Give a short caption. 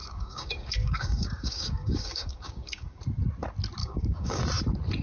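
Close-up eating sounds: a person chewing and crunching a mouthful of shredded green mango salad, in irregular bites, with a few sharp clicks scattered through.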